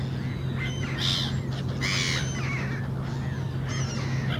Léry, France - Seagulls
Seagulls are discussing on the pond, early morning.
Lery, France